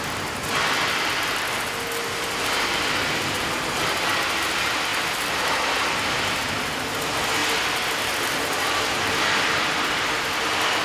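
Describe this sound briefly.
Robotic arc welding on a steel wall.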